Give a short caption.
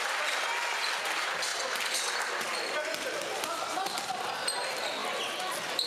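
Basketball game in a hall: a loud crowd shouting, with a basketball bouncing on the court.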